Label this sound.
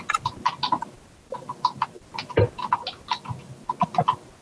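clicking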